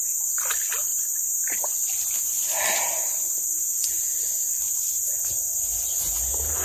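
Steady high-pitched chorus of insects in the forest, with a short burst of splashing noise about two and a half seconds in and some rumbling handling noise near the end.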